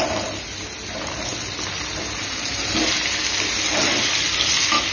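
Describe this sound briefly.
Chopped okra sizzling in hot oil in a kadai, the frying growing louder as the pieces go in. A steel spoon scrapes and knocks against the pan a few times as it is stirred.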